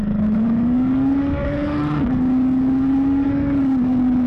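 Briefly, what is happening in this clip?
Honda CBR1000 sportbike's inline-four engine running hard at high revs, its note rising under acceleration and dropping at gear changes and braking several times, with wind rush over the bike.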